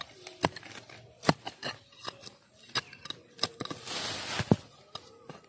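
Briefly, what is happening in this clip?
Dry twigs and leaves crackling and snapping in a run of sharp cracks.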